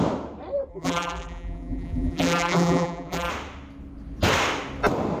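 Semi-automatic pistol shots fired in an indoor shooting range, about eight at irregular spacing, each sharp crack followed by an echo that rings off the concrete hall.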